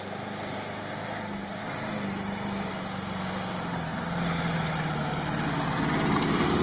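ZAZ-968M's air-cooled V4 engine running under load as the car climbs a muddy slope on tyre chains, a steady engine note growing gradually louder as it comes closer.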